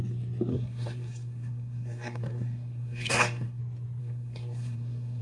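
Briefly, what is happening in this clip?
Boxer puppies scuffling and snuffling around their mother.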